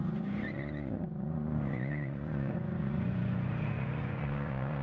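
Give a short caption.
Mercedes-Benz SL63 AMG's 5.5-litre twin-turbo V8 exhaust revving and accelerating hard. The pitch climbs and drops back again and again.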